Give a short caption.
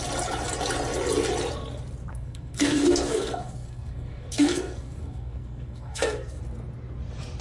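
A toilet flushing.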